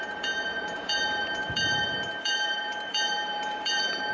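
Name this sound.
crossing bell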